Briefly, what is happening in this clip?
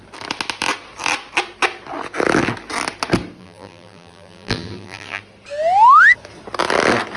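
Wet slime squelching and squishing as it is squeezed out of balloons and piping bags, among sharp clicks and taps.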